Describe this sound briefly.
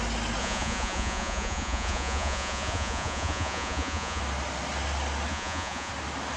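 Road traffic passing along a street over a level crossing: cars and vans rolling by in a steady stream of tyre and engine noise.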